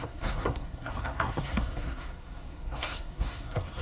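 Inside of a removed BMW E46 valve cover being wiped clean by hand: faint, irregular rubbing and scratchy strokes with small clicks as the cover is cleaned of dirt and thick oil.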